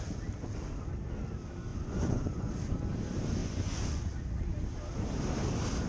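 Wind buffeting the microphone over the rush of water along a sailboat's hull as it beats into wind and chop, with waves breaking against the bow in surges of spray about every two seconds.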